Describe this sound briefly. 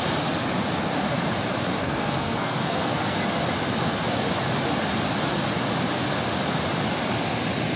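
Muddy floodwater overflowing a dam's spillway and churning at its foot: a steady, loud rushing.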